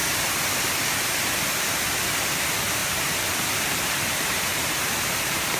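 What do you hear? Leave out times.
Waterfall pouring into a pool: a steady rush of falling water.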